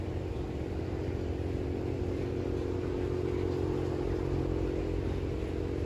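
Steady low mechanical hum of running machinery: a constant drone with several held tones, unchanging throughout.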